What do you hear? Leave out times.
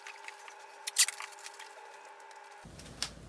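Plastic cling film being stretched and pressed over shelf items, crinkling in irregular sharp crackles and clicks, over a faint steady hum.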